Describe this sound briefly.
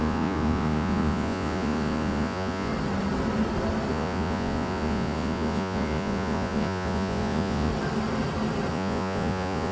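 Steady drone of an airliner cabin in flight, engine and airflow noise heard from inside the lavatory, with a few faint steady hums in it.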